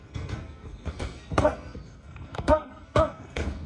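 Boxing gloves striking focus mitts in a series of sharp smacks, about seven punches thrown in quick combinations, some landing in fast pairs.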